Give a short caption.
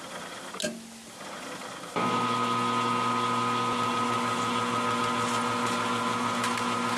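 Metal lathe running steadily at one speed, a hum with a whine, while steel wire is wound around a rod in its chuck to make a coil spring.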